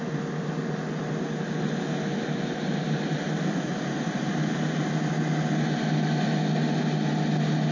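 A boat motor hums steadily with a low, even tone, growing gradually louder.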